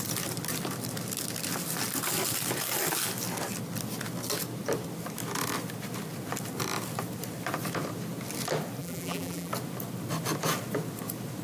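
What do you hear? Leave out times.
Glued-on tissue paper being torn away from the edges of a small wooden cutout: short rips and crinkles at irregular intervals.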